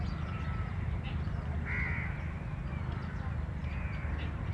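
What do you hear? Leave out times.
Birds calling: scattered short calls throughout.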